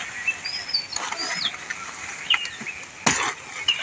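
A single sharp snap about three seconds in, as a knife cuts into a cauliflower plant, over faint outdoor background with a few short bird chirps.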